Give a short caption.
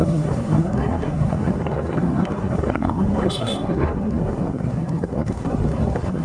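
Wind buffeting the microphone over a steady low rumble of a moving two-wheeler riding on a wet road.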